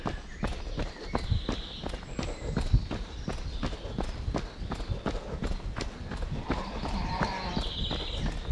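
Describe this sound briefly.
A runner's footsteps on a packed dirt forest path in a quick, steady rhythm, with his breathing, and birds chirping now and then.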